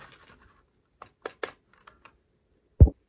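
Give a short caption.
Small plastic toy pieces and packaging handled by hand.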